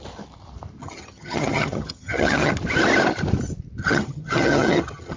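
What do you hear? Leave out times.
FTX Kanyon RC crawler's electric motor and gears whining in several short bursts of throttle as the truck crawls over rock.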